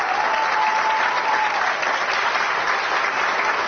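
Theatre audience applauding steadily: many hands clapping at once in a dense, even patter.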